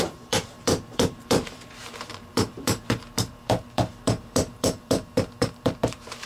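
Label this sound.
hammer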